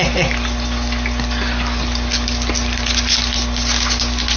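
The tail of a woman's laugh in the first half second, then faint crinkling of a chocolate wrapper being opened, a run of small crackles in the second half.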